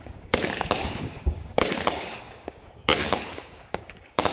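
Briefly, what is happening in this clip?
Phantom Fireworks Fiery Discus 200-gram consumer cake firing shot after shot.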